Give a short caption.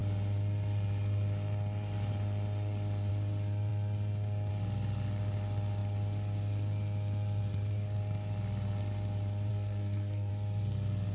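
Backpack brush cutter's small petrol engine running steadily at high speed while cutting grass.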